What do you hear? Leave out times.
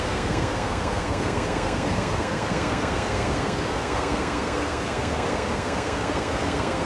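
Steady rushing of wind and sea water around a ferry under way, an even hiss with no clear pitch.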